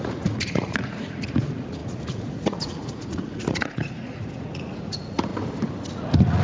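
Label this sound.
tennis ball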